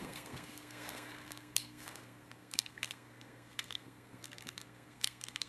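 Pembroke Welsh Corgi puppy chewing and tugging at a plush toy: scattered soft crunches, crinkles and clicks of teeth and fabric.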